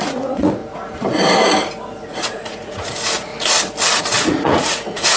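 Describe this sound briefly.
A table knife scraping butter across crisp toast in a run of short rasping strokes, with a few sharp clicks in between.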